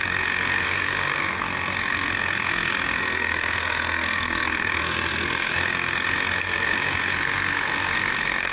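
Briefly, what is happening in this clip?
Racing kart's single-cylinder four-stroke clone engine running hard, heard from onboard. Its pitch rises and falls with the throttle through the corners.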